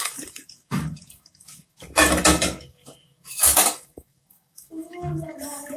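Steel pot and utensils knocking and clattering in a few separate bursts, the loudest about two and three and a half seconds in.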